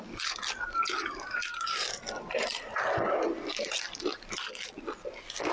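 Close-up eating sounds of a person biting and chewing stewed meat off the bone, with many short, sharp, wet clicks and crunches.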